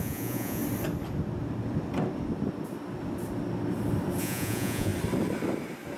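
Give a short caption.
Railway noise on a station platform: a steady low rumble of trains.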